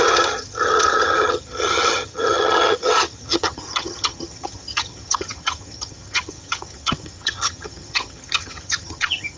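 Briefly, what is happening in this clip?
Close-up mouth sounds of a person eating grilled fish.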